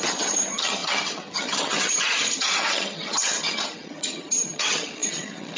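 Metal tools and bolts clinking and clattering against a metal parts tray: a rapid series of sharp clinks, some ringing briefly.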